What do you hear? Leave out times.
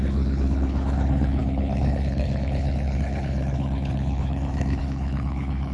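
BMW E39 540i's 4.4-litre V8 idling on a cold start through a de-catted exhaust: catalytic converters hollowed out and resonators removed, leaving it straight-piped.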